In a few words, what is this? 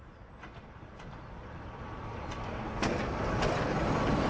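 diesel locomotive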